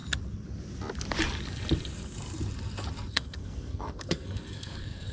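Water lapping and splashing against a fishing boat's hull over a low steady rumble, with a handful of sharp clicks and taps scattered through.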